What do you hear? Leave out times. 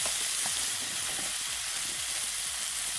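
Raw potato wedges going into hot vegetable oil for chips.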